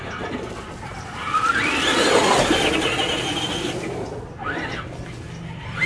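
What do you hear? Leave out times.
Traxxas Rustler XL-5 RC truck's brushed electric motor whining in repeated bursts of throttle, the pitch rising and falling with each burst.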